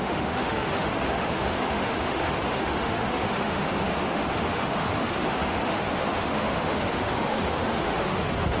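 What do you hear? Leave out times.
Steady rush of a mountain river pouring over a small rocky cascade.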